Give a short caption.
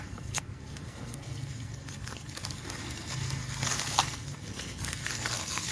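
Hands sloshing and swishing through a basin of muddy water while crushing soaked sand-cement chunks, with irregular gritty crackles and splashes as pieces and grains crumble back into the water.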